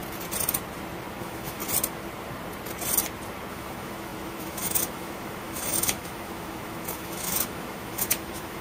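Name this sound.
scissors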